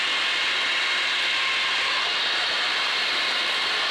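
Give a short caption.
Sawmill edger's circular saws cutting a board as it is fed through, a loud steady noise.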